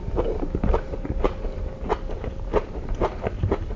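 Close-miked chewing of onion omelette: a dense, irregular run of short mouth clicks and soft crunches.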